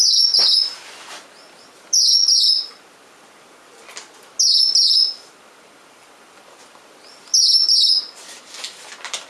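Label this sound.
finch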